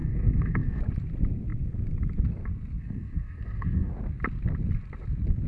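Scott Spark 10 mountain bike ridden fast on a dirt trail: wind buffeting the microphone and a steady rumble of the tyres over the ground, with scattered sharp clicks and rattles from the bike.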